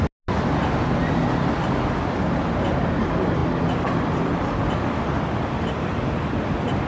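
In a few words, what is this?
traffic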